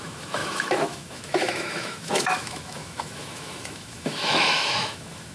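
Small clicks and knocks of parts and connectors being handled in a car engine bay during disconnection work, with a brief rustling hiss near the end.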